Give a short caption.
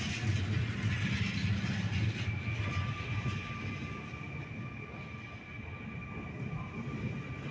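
Electric multiple-unit passenger train moving along a station platform, a continuous rumble of wheels on rails.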